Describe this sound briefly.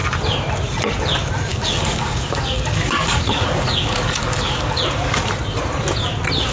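Metal tongs clicking and scraping on a grill grate and a metal tray, with chickens calling throughout in short high chirps.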